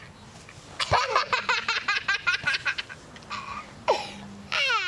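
Toddler laughing: a fast run of giggles about a second in, then high-pitched squealing laughs near the end.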